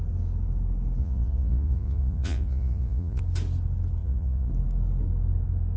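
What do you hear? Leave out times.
A steady low droning hum, with a few sharp clicks.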